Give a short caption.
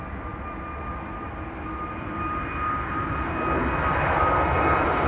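Airbus A320neo's CFM LEAP-1A turbofan engines spooling up to takeoff thrust.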